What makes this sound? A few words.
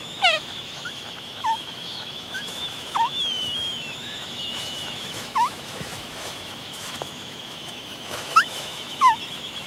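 albatross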